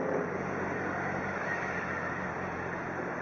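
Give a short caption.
Steady rushing noise of outboard-powered motor boats running on the river.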